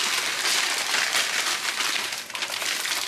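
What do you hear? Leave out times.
Plastic packs of dried bihon (rice vermicelli) crinkling as they are emptied into a plastic basin, with the brittle dried noodle cakes crackling as they tumble in and are pressed down by hand.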